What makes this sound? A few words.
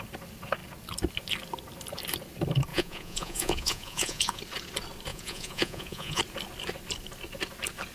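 chewing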